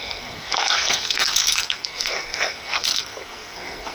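Footsteps crunching through dry grass and fallen leaves, heard as a run of irregular crackles and crunches from about half a second in, with a couple more near the end.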